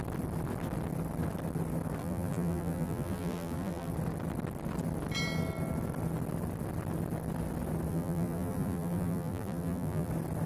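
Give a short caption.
Speedboat's twin outboard motors running steadily at high speed, a constant drone over the rush of the wake and wind.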